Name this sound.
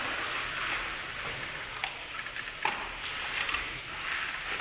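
applause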